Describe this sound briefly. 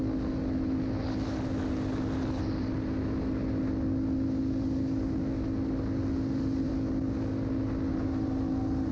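Yamaha Raptor 700R's single-cylinder four-stroke engine running at a steady cruising speed, its pitch holding nearly constant throughout.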